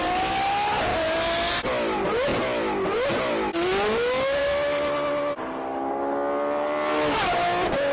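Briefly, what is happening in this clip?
Ferrari F12 and 458 Italia engines through Kline Innovation aftermarket exhausts, loud, revving and accelerating hard in a series of abrupt cuts, the pitch climbing and falling sharply between shifts.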